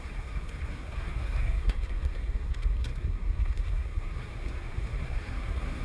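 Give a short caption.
Wind buffeting the microphone with a low rumble over the rush of waves along a sailing yacht in heavy seas.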